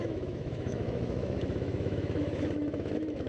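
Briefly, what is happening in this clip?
Riding lawn mower engine running hard and continuously, its pitch swinging up and down again and again as the throttle and load change on a rough dirt trail.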